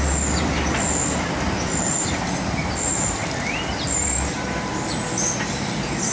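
Low rumble of a receding R68A subway train fading slowly as it pulls away, with small birds chirping repeatedly over it.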